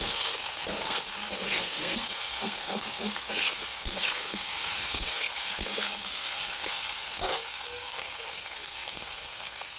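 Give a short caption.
Potato chunks and fish pieces sizzling in a hot iron kadai while a metal spatula scrapes and clinks against the pan in quick stirring strokes.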